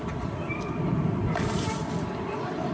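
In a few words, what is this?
baseball glove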